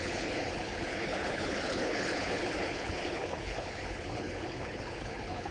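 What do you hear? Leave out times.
Small waves on a calm Mediterranean sea washing steadily onto the beach, swelling and easing gently.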